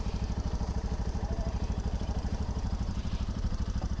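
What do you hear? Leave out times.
Bajaj Pulsar NS200's single-cylinder engine running steadily, its firing pulses even and rapid.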